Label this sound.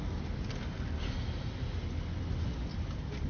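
traffic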